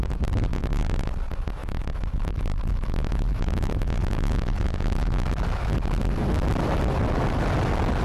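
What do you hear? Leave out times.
Car driving along a rough, narrow road, heard with the microphone held out of the window.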